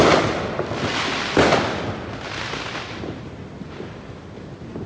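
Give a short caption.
Fireworks going off.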